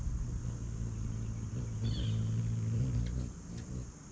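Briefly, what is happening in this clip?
Ruby-throated hummingbird hovering at a feeder, its wingbeats making a steady low hum.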